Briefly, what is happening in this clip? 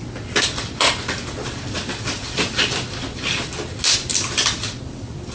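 White gloves being pulled on and worked onto the hands: soft rustling with scattered sharp snaps and clicks.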